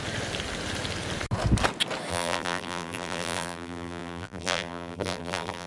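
Scattered clicks and scrapes of a spoon against a metal cooking pot and boiled crab shells, over a steady outdoor hiss.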